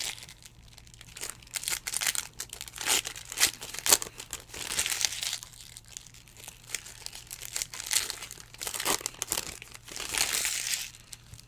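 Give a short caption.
Foil wrappers of Panini Certified football card packs crinkling and tearing in repeated bursts as they are ripped open and handled by hand, over a faint steady low hum.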